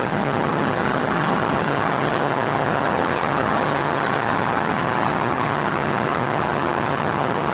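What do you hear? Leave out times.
Steady rush of a large pack of road bicycles rolling past on asphalt, many tyres and freewheels together making an even whirring hiss.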